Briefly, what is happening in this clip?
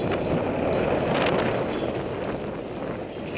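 Mountain bike riding over a dirt trail, heard from the bike: a steady rushing of tyre and wind noise that swells and eases.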